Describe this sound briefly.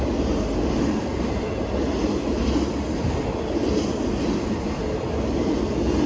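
Empty autorack freight cars rolling past: the steady rumble of steel wheels on rail.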